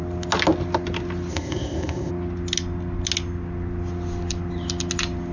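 Hand crimping tool clicking as a red insulated terminal is crimped onto the red-striped positive wire of a power cable: a handful of scattered sharp clicks over a steady low hum.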